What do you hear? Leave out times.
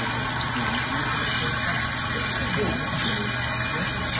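Water running steadily from a salon shampoo-bowl sprayer hose and splashing through wet hair into the sink as the hair is rinsed.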